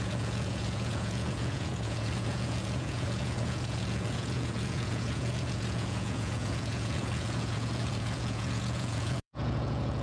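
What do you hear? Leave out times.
A freshly built small-block V8 on an engine run stand runs steadily at a fast idle of roughly 2,000 RPM through open headers during its break-in run.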